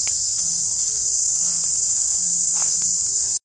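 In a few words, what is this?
insects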